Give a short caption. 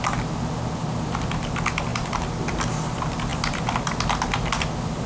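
Computer keyboard typing in irregular bursts of keystrokes, over a steady low hum.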